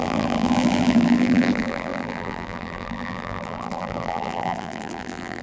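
A Stadler RegioShuttle diesel railcar passes close by. Its engine drone and wheel noise are loudest about a second in, then ease off as it goes past, with a whine falling in pitch. The sound cuts off suddenly at the end.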